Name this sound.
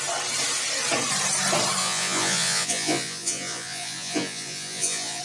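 wok stir-frying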